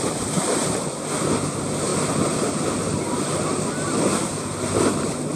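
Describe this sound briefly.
A boat under way: steady engine hum under the rush of water along the hull, with wind buffeting the microphone.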